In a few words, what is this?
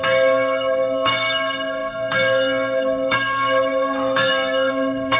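church bell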